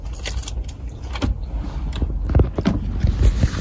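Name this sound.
car interior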